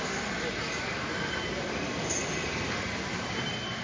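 Steady low rumbling background noise, even and unbroken, with indistinct voices mixed in.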